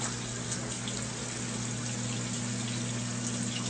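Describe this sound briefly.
Consul 16 kg (CWL16) top-load washing machine draining: the drain pump runs with a steady low hum while the wash water rushes out of the tub.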